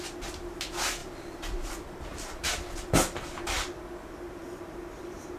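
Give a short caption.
Steel rack parts being handled and fitted: irregular sharp metal clicks and knocks.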